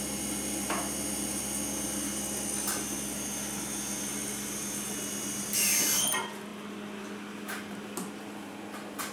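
Okuma VAC spindle drive running on a test rig, giving a steady electrical hum with a high whine. About five and a half seconds in there is a short hiss and a falling tone, the deepest part of the hum drops away, and a few light clicks follow.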